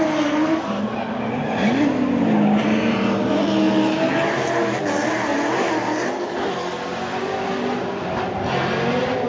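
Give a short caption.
Two drift cars sliding through a corner together, their engines revving up and down over and over as the throttle is worked, with tyres squealing.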